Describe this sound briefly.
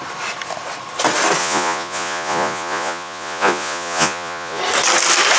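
Cardboard model kit box and its plastic-bagged parts being handled: scattered light taps and rustles.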